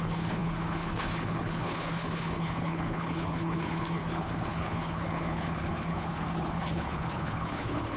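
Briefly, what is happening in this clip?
School bus's rear-mounted diesel engine idling with a steady hum, heard from inside the passenger cabin.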